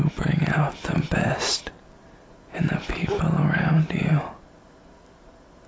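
A man's soft, near-whispered speech in two short phrases, the second starting about two and a half seconds in.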